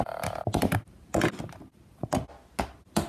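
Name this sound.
ball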